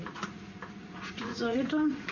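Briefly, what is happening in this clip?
Light clicks and rustles of a folded cardstock pop-out card being handled.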